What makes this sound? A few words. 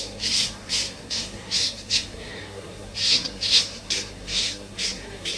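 straight razor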